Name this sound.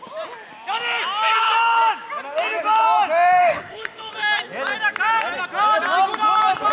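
shouting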